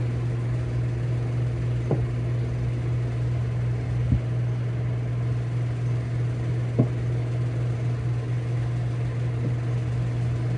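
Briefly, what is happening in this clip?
Steady low mechanical hum throughout.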